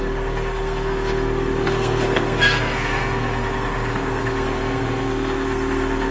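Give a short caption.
Komatsu PC50MR-2 mini excavator's diesel engine idling steadily, with two short sharp clicks.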